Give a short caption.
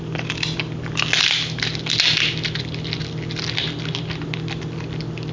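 Pembroke Welsh Corgi chewing a dehydrated duck foot.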